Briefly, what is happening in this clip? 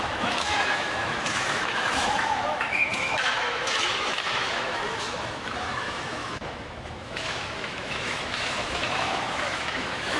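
Ice hockey game heard from the stands of an indoor rink: skates scraping the ice, sticks and puck clacking and thuds against the boards, under the shouts and chatter of players and spectators.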